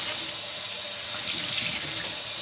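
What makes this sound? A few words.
sink tap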